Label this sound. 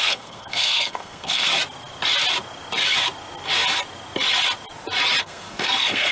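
wire brush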